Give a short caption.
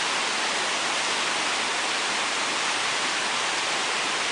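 Steady, even rushing noise with no change and no distinct events.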